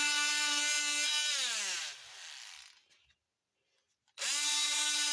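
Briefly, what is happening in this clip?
High-speed electric motor of a small handheld power tool used on carved wood, running at a steady pitch.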